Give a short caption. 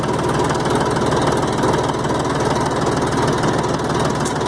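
1995 TAFE 35 tractor's diesel engine started on the key through a newly fitted start switch. A couple of faint key clicks.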